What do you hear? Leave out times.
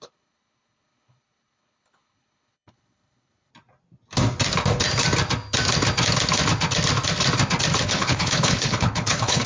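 1960s Brother Charger 11 manual portable typewriter being typed on fast, the typebars clattering against the platen in bursts with short pauses.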